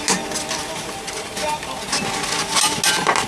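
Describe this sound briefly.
Silver foil tape crinkling and crackling as fingers press and smooth it onto a papier-mâché form.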